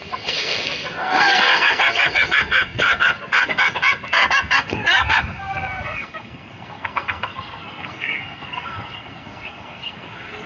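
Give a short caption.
Domestic chickens.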